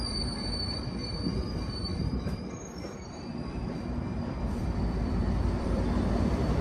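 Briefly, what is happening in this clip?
Trinity Railway Express commuter train rolling slowly into the platform cab car first, wheels rumbling on the rails under a steady high ringing squeal.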